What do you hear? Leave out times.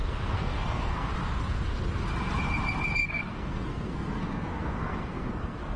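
Wind buffeting the microphone with road and traffic noise while riding a Stromer ST2 speed pedelec at speed.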